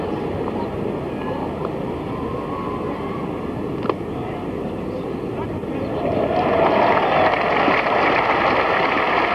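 Cricket-ground crowd murmuring, a single sharp crack of bat on ball about three and a half seconds in, then the crowd noise swelling into applause and shouts for the runs from the shot.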